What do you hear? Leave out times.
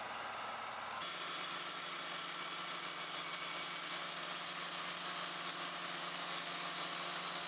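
Wood-Mizer LT35 portable band sawmill running steadily, a bright hiss over a held hum.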